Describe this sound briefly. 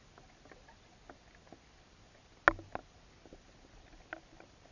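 Irregular small clicks and knocks picked up underwater on a baited lake bed.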